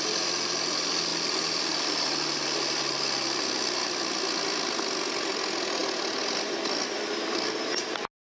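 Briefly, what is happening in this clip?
John Deere farm tractor's engine pulling a weight-transfer sled under full load, with a steady engine note that sags lower in pitch as the pull goes on, over a constant high hiss.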